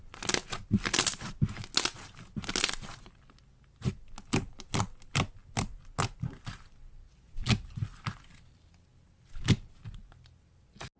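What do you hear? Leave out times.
Hands pressing, folding and pulling apart a thick pink slime, giving a dense run of irregular sharp crackles and pops, some drawn out into tearing sounds.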